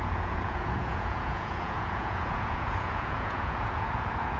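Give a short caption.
Steady traffic noise with a heavy low rumble and no distinct events.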